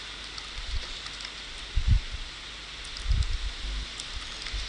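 Computer keyboard typing: faint, scattered key clicks over a steady hiss, with a few low thuds, the strongest about two seconds in and about three and a half seconds in.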